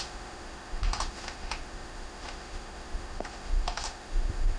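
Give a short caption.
Typing on a computer keyboard: scattered, irregular keystrokes in small clusters, with pauses between them.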